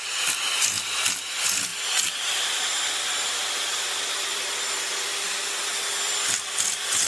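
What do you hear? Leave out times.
Cat rubbing its face and mouth right against the microphone.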